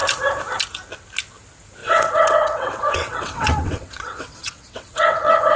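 Two drawn-out animal calls, each about a second long and about three seconds apart, of the kind a dog gives. Between them come small sharp clicks and smacks of a mandarin being peeled and eaten.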